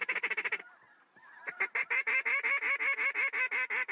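A hand-blown waterfowl call worked in two fast runs of rapid, evenly spaced notes, about ten a second, with a short pause about a second in. Fainter calls of circling waterfowl are heard in the gap.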